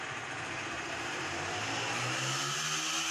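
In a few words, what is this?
motorcycle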